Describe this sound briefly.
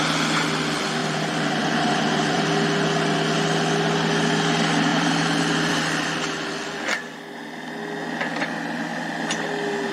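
Komatsu mini excavator's diesel engine running steadily while it digs and clears brush, its hum wavering with the hydraulic load.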